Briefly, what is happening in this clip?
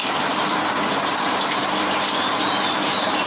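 Steady trickling and dripping of water around a small goldfish tank, with faint scattered ticks.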